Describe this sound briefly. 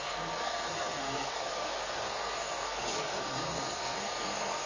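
HO-scale Trix model electric locomotives and their coaches running past on track.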